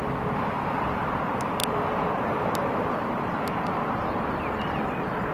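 Twin-engine jet airliner on final approach, its engines giving a steady rushing noise with a faint steady hum under it. A few faint chirps come in near the end.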